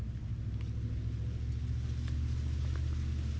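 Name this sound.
vehicle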